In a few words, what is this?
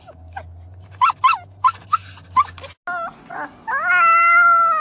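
dog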